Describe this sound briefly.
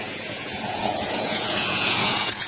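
Shark vacuum cleaner running, its nozzle sucking popcorn kernels, fluff and craft bits off a carpet.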